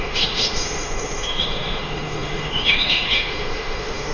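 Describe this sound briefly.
Small birds singing.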